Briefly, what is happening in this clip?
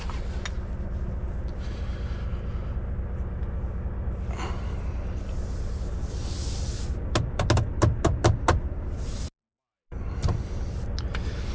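Volvo FH460 truck's diesel engine heard from inside the cab, running steadily as the truck creeps forward and comes to a stop.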